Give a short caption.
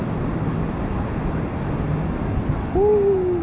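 Steady rush of ocean surf with wind noise.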